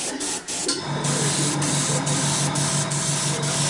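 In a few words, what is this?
airbrush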